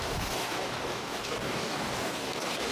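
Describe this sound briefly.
Sea waves washing over shore rocks, a steady rushing of surf with a few brief low thumps.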